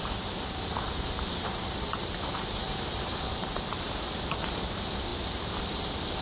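A steady, high-pitched chorus of summer insects in woodland, with a few faint scattered clicks, likely footsteps on the dirt trail.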